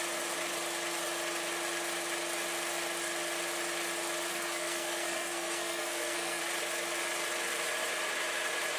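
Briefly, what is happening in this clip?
Small feed pellet mill driven by its electric motor, running steadily with a loud hum and whine.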